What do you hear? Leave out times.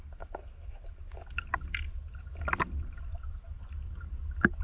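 Underwater sound of a spearfisher swimming: a low rumble of water moving against the camera housing.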